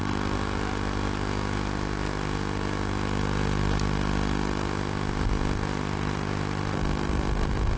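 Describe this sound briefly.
Heavy diesel engine of a hydraulic excavator running steadily.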